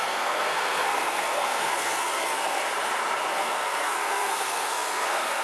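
Freight train of covered sliding-wall wagons rolling past: a loud, steady rush of steel wheels on rail.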